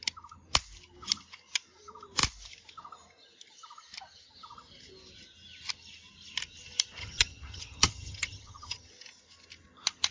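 Hard plastic clicks and snaps from a toy pistol being handled, its slide pulled off and pushed back on; three snaps stand out louder than the rest.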